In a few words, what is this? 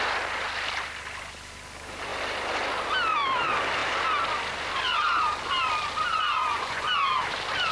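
seabirds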